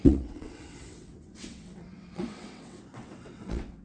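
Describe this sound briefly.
An interior door being handled.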